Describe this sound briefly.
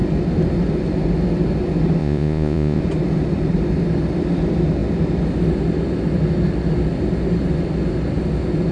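Inside the cabin of an Airbus A319 taxiing: the jet engines at low thrust give a steady cabin hum with a strong low drone.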